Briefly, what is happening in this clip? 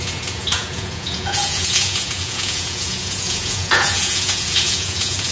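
Garlic sizzling and crackling in hot olive oil in a nonstick skillet.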